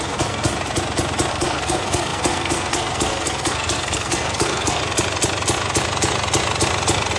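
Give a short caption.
Husqvarna 300 TPI's fuel-injected two-stroke single-cylinder engine idling.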